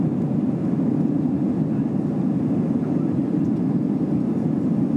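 Steady cabin roar of an Airbus A320-232 climbing after takeoff: its IAE V2500 engines and the rush of air along the fuselage, heard inside the cabin as a loud, low, even rumble.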